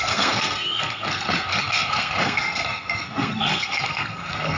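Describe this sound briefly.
JCB backhoe loader's diesel engine idling steadily, with a few sharp knocks.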